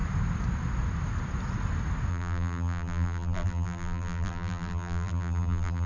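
Steady low outdoor rumble with a few faint small clicks.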